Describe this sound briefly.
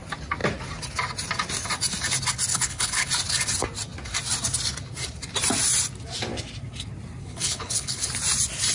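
Close handling noise in an engine bay: light rubbing and scraping with a few sharp metallic clicks, as nuts are started by hand on the studs of a new upper engine mount.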